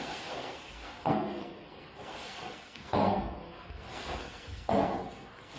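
Three sharp knocks, each a little under two seconds apart, each followed by a short ringing decay.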